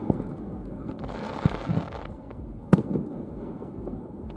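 Aerial firework shells bursting: a sharp boom about three seconds in, with lighter pops and a stretch of hiss a little before it.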